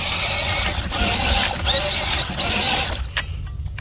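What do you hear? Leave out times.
Redcat Gen8 RC crawler's electric motor and gear train whirring as it drives through shallow water, easing off a few times.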